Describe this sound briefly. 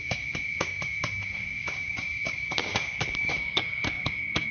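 Gloved hands pressing and turning a basin of small salted lòng tong fish for fermented fish paste, giving many irregular clicks. Under it is a steady high-pitched insect trill, likely crickets.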